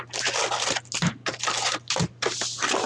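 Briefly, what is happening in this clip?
Hockey trading card packs being opened by hand: wrappers tearing and crinkling, and card stock rustling, clicking and sliding as the cards are pulled out and shuffled, in irregular bursts of rustles and sharp clicks.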